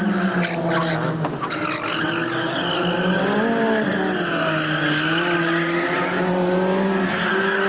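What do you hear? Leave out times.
Front-wheel-drive race car engines revving hard and dropping back again and again as the cars work through a tight cone course, with tyres squealing.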